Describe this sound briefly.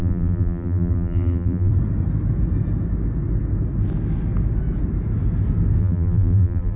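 Steady low rumble of road and tyre noise with engine hum, heard from inside a moving car.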